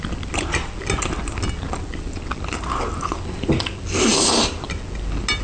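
Close-up chewing and small crunches of someone eating deep-fried pork slices fried so long they have turned hard, with scattered small clicks. One short, louder rushing noise about four seconds in.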